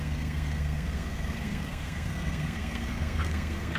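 Steady low hum of background noise in the room with a faint thin high tone above it, and a short click near the end.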